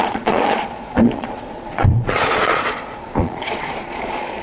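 Frozen food packages being pushed back into a freezer: a series of knocks and bumps with rustling in between, and a heavier thump about two seconds in.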